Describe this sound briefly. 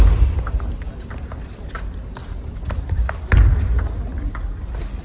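Table tennis rally: a run of light, sharp clicks of the ball off the bats and table.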